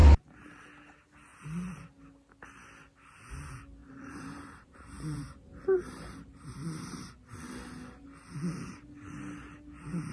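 A sleeping toddler breathing fast and audibly, each breath a short rasp with a low catch in it, about three breaths every two seconds.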